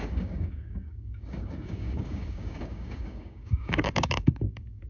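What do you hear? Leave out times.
Handling noise from a phone being moved about: rubbing, rustling and a low rumble.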